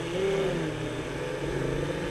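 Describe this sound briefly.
Quadcopter drone's electric motors and propellers whirring steadily in flight, picked up by the onboard camera, the pitch wavering slightly as it manoeuvres.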